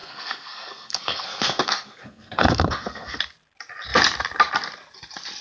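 Crinkling and rustling of plastic packaging with small clicks of handling as paintbrushes are unwrapped, and one loud thump about two and a half seconds in.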